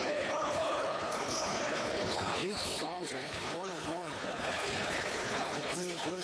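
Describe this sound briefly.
Basketball game sounds in a large echoing gym: a ball bouncing on the hardwood court amid players' and onlookers' shouts and chatter.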